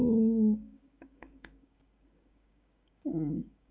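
Three sharp clicks of a computer mouse in quick succession about a second in, with a short wordless voiced sound from a man just before them and another near the end.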